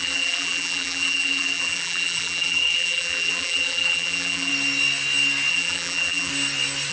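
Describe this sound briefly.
Micro electric RC helicopter, Align T-Rex 150 mechanics with a T-Motor 1502 brushless motor in a 1/32 JetRanger scale body, flying. A steady high-pitched motor whine runs over a lower rotor hum that keeps swelling and dipping as it manoeuvres.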